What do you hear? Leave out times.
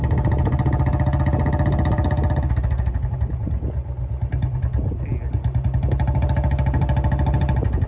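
Motorcycle engine running steadily close by.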